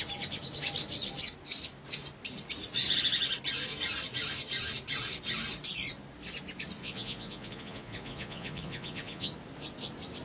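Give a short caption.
Male sogon (sunbird) singing in long, rapid runs of high-pitched chirps and twitters, with short pauses between the runs.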